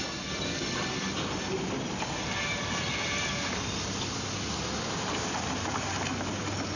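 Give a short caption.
Loaded covered hopper cars rolling slowly over the rails, wheels clicking over the rail joints, with a faint high wheel squeal.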